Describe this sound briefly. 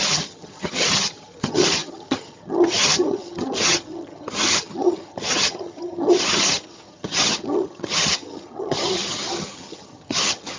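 Broom sweeping straw and dirt across a barn floor.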